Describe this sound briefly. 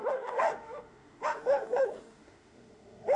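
Guard dogs barking from behind a gate in quick volleys: several bursts of rapid barks with short pauses.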